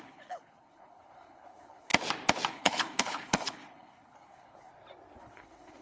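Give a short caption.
Rapid gunfire.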